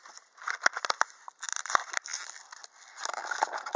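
Hot Wheels blister pack being torn open: plastic crackling and cardboard tearing in a few short bursts, with several sharp clicks.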